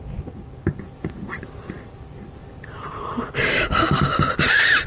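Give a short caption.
Toy horse figurines being knocked and tapped against a wooden table, a scattering of short clicks and clatters.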